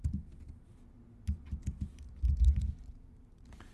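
Typing on a computer keyboard: a handful of separate keystrokes with a louder cluster a little after the middle, entering a word with a capital diacritic letter made with Option and Shift held.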